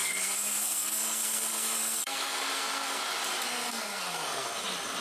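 Electric mixer grinder with a steel jar grinding dried Byadgi chillies into powder. The motor starts suddenly at full speed and runs steadily, then slows down and stops near the end.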